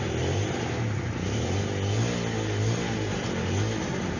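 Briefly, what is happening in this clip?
An engine or motor running steadily with a low hum, its pitch rising and falling slightly.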